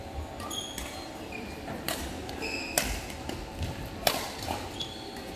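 Badminton rally: rackets striking the shuttlecock with sharp cracks about a second apart, the loudest three in the middle, mixed with short high squeaks of court shoes on the floor.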